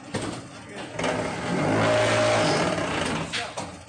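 Automatic fly ash brick making machine running through its cycle: a few clanks, then a loud, steady mechanical drone with a hum for about two seconds in the middle, ending with more knocks.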